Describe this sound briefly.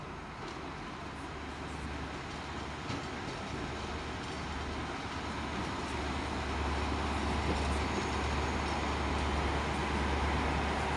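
BB 67300-class diesel locomotive (67340) approaching at low speed with a train of passenger coaches, its engine running with a deep steady hum that grows louder as it nears.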